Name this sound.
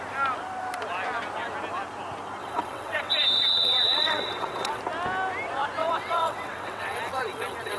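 whistle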